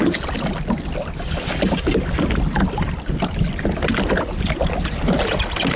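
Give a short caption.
Small waves slapping and sloshing unevenly against the hull of a drifting Sea-Doo GTX jetski.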